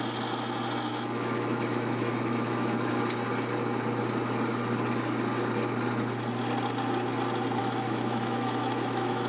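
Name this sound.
lathe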